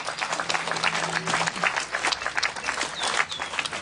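A small crowd applauding, with many hands clapping densely and steadily.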